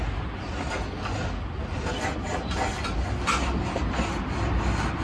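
A small steel block plane being pushed along the edge of a timber board, cutting a chamfer in its first light passes that take off only a little of the corner. A couple of sharp clicks sound about three and a half seconds in and near the end.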